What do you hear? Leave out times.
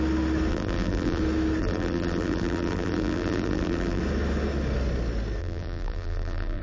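Gehl skid-steer loader's diesel engine running with its hydraulic post-hole auger attachment working a hole.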